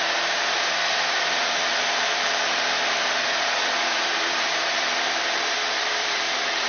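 Cockpit noise of a Cessna climbing out at takeoff power: a steady, loud drone of the piston engine and propeller, with an even hum of engine tones under it.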